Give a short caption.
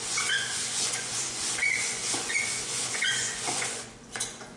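Hand-cranked rotary glaze sieve being turned, its brushes scraping wet glaze through a 60-mesh screen, with short squeaks.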